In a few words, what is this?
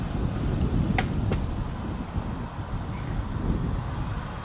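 pickup truck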